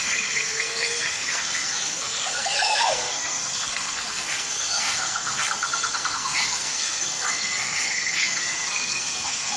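Nature ambience of several birds chirping and whistling over a steady high insect drone, with a rapid trill about five seconds in.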